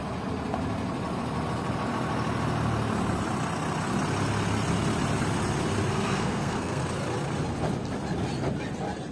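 Truck engine running steadily at idle. Several sharp knocks or clinks come in the last three seconds.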